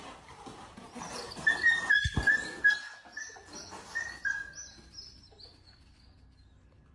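A dog whimpering in a run of short, high whines, about eight in quick succession, with a dull thump among them.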